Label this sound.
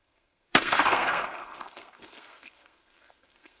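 shotgun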